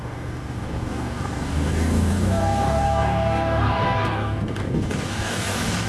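Diesel freight locomotive approaching, sounding one long blast of its multi-chime air horn about two seconds in, over the low rumble of its diesel engine; a rushing hiss follows as the horn ends.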